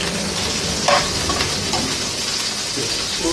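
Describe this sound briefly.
Prawns sizzling in garlic and oil in a stainless steel sauté pan, the burner just switched off, so the steady sizzle eases slowly. Metal tongs click sharply against the pan several times as the prawns are picked out.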